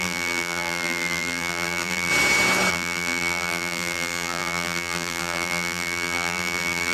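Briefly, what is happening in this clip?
Oscillating spindle sander with dust extraction running: a steady high whine over a low, evenly pulsing rhythm, while a steel knife blank is held against the spinning sanding drum.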